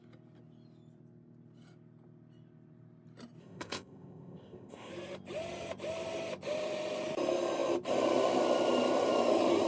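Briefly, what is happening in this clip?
A cordless drill boring holes into a softwood beam. The motor runs under load in several long runs separated by brief stops.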